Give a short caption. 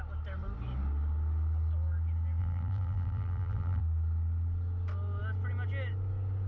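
Dodge pickup's Cummins diesel engine heard from inside the cab while driving, a steady low drone.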